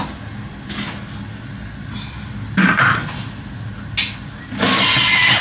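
Kitchen handling clatter around a Thermomix: scattered clicks and knocks, the loudest a sharp knock about three seconds in, then a short rushing noise lasting under a second near the end.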